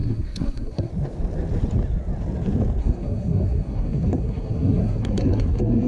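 Wind buffeting the camera microphone as a mountain bike rides down a dry dirt track, over a steady low rumble of tyres on loose gravel, with scattered sharp clicks and rattles from stones and the bike.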